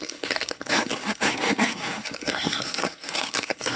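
Cardboard shipping box being opened by hand, its packing tape and flaps torn and pulled: an uneven run of rips, crackles and sharp clicks.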